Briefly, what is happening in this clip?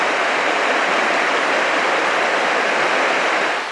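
Rushing water of a rocky trout river's rapids and riffles.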